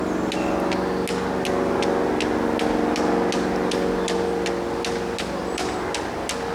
Hambleden, Henley-on-Thames, UK - The Peace and Tranquility of Hambledon Graveyard
The wind was up, the Copper Beech was fluttering in the breeze and the Jackdaws nesting in the bell tower were chattering to their young. The St George flag of England was fluttering in its self-importance and its lanyard flapped and clacked in rhythmic accompaniment. Sony M10 Rode Videomic Pro X with custom fluffy.
21 May 2017